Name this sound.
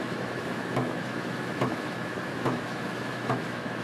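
drum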